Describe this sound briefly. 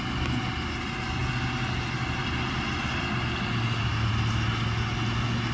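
Heavy engines of a big tractor and a stuck garbage truck running under load as the tractor drags the truck through a ditch by a chain.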